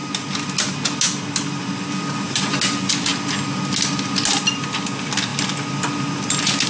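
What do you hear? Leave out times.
Irregular sharp clicks and clacks as the pad-roller arms, gate and sprocket guards of a Cinemeccanica Victoria 5 35mm projector are opened and snapped shut by hand while film is threaded. A steady low hum runs underneath.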